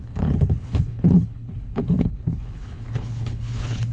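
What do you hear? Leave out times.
Fish being unhooked and handled aboard a plastic kayak, over a steady low hum.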